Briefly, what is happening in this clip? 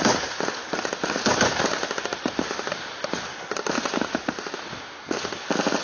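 Automatic weapons firing in long bursts of rapid shots, with short lulls between bursts.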